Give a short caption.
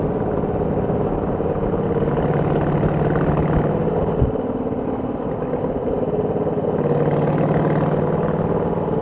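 Cruiser motorcycle engine running steadily while riding at road speed, over a constant rush of wind and road noise.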